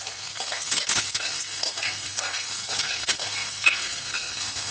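Hot oil sizzling in a stainless steel kadhai as boiled, crumbled potatoes are tipped in onto fried onions, with several sharp clinks against the pan.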